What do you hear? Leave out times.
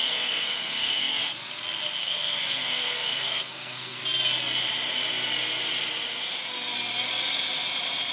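Handheld angle grinder grinding down the weld on a repaired steel square shaft: a steady high whine and grinding hiss, the motor's pitch sagging and recovering as the disc is pressed onto the metal, with several brief breaks where it lifts off.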